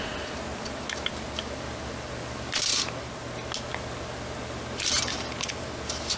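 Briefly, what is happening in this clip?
Scattered small clicks and taps of a metal wrench working a cable fitting tight onto a braided wiring loom.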